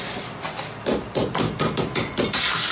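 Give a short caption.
Steel trowel scraping and scooping wet cement and knocking against a metal pan and tile mould: many sharp metallic clinks and knocks, with longer spells of harsh scraping.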